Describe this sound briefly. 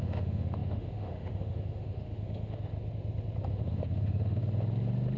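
ATV engine running under light throttle.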